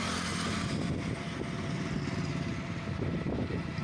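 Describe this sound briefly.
Engine and road noise from a moving vehicle: a steady low hum under a constant rush.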